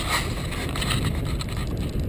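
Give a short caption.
Wind rumbling on the camera's microphone, a steady low noise.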